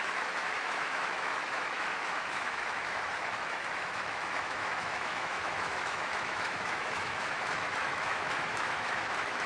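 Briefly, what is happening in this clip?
Large audience applauding steadily and at length.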